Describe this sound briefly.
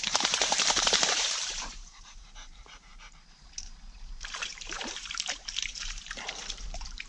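A dog wading through a shallow creek.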